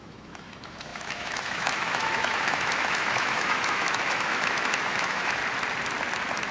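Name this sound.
applause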